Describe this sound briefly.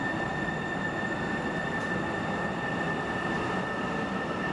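Sound Transit Link light rail train running along the platform of an underground station: a steady rumble with a steady high-pitched tone over it, echoing in the tunnel.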